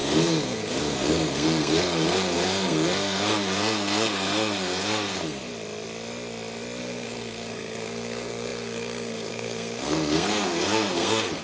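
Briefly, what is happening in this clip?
Toyan Otto two-cylinder four-stroke nitro model engine running on a test stand while its carburettor mixture is tuned.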